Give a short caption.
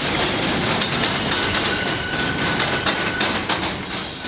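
An R62A subway train passing close on elevated track.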